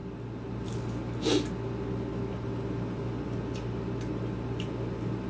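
A man eating with his hand: faint mouth sounds and a few light clicks over a steady low hum. A short hummed vocal sound comes about a second in.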